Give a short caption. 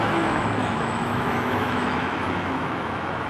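Steady street traffic noise, with the low hum of passing vehicle engines.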